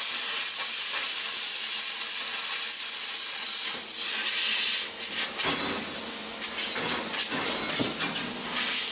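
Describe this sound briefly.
Handheld plasma cutter hissing steadily as its arc cuts through 14-gauge steel sheet.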